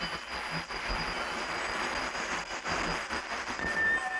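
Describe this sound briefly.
Shortwave reception of a broadcast from Tokyo: a steady hiss of static and fading noise.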